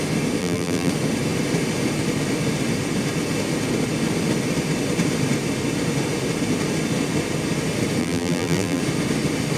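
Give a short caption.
Hotpoint Ultima S-Line tumble dryer running a cycle: a loud, steady whir of motor and fan as the drum turns, tumbling a load of clothes.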